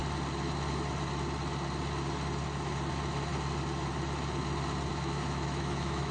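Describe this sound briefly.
Vermeer 630 stump grinder running steadily with its cutter wheel down in a stump.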